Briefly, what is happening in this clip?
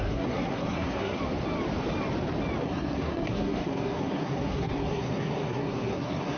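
Fast-flowing river current rushing steadily over a rocky bed.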